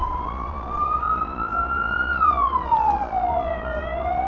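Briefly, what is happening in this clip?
A wailing siren.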